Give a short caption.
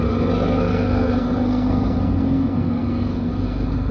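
Orion VII CNG transit bus engine running with a steady note, heard from outside the bus.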